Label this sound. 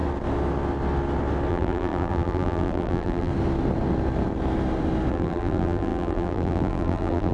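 motorcycle engine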